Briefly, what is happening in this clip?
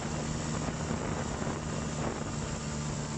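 Off-road buggy's engine running at a steady pitch while the buggy drives along.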